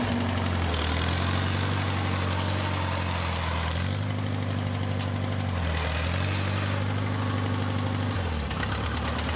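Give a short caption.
Farmall Cub tractor's small four-cylinder flathead engine idling steadily.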